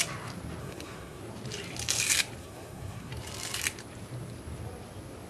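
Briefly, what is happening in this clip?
Wet turmeric leaves being torn by hand: three short rips.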